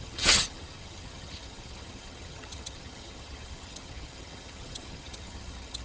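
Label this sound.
mouse click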